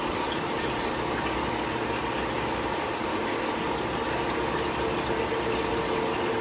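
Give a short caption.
Steady running-water hiss of a home aquarium's water circulation, with a faint steady hum under it.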